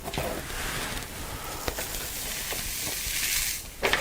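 Fine embossing powder pouring off a folded sheet of paper into its jar: a soft, grainy hiss that grows stronger near the end.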